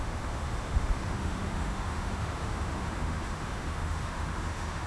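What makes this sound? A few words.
vehicle engine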